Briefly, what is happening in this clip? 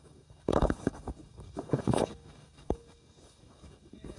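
Phone knocked and rustled about as it is set down in a car's trunk.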